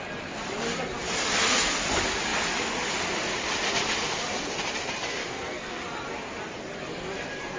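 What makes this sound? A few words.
rice pouring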